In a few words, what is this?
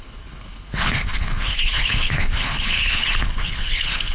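jacket rustle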